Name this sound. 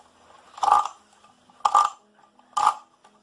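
coffee grinder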